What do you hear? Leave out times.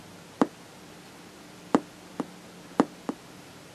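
A single-valve super-regenerative receiver with a 12AF6 space charge tube and a 33K resistor being adjusted by hand.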